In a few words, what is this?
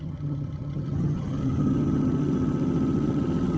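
diesel engine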